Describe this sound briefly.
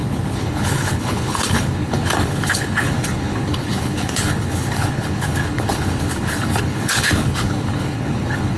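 Paperboard gift boxes being folded and creased by hand on a stainless steel table: scattered crinkles, clicks and light taps of card.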